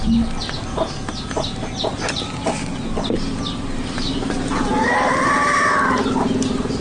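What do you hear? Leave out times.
Chickens in the background.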